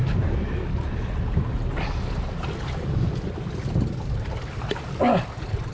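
Steady low rumble of the trolling boat's engine mixed with wind on the microphone, and water against the hull.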